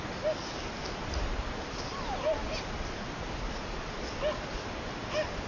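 Four short, high animal calls a second or two apart, one near the middle sliding quickly up and down in pitch, over a faint steady hiss.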